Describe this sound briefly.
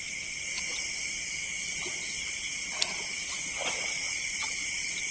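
Chorus of night insects, crickets among them, keeping up a steady, high-pitched trill at two pitches.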